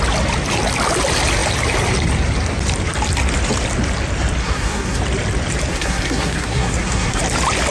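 Small sea waves lapping and splashing against rocks at the shoreline, a little louder near the end.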